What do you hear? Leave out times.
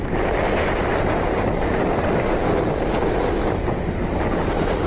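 Steady rush of wind and road noise from a moving motorbike.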